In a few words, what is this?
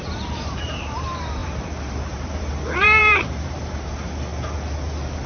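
cat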